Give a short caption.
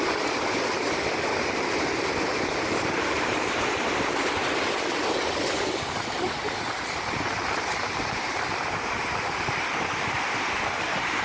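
Pacific surf breaking offshore and washing up over flat wet sand in a steady, continuous wash.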